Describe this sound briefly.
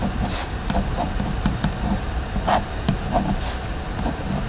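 Ballpoint pen writing on graph paper: light scratching strokes and small ticks.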